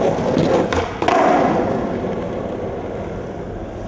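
Skateboard wheels rolling on asphalt, with a few sharp clacks of the board as a trick is done and landed about a second in, the loudest just after. The rolling then slowly fades as the board goes away.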